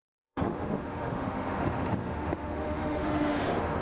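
Motorcycle riding along a road: a steady mix of engine and wind noise, starting abruptly about half a second in.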